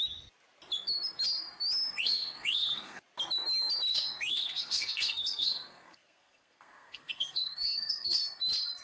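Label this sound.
fantail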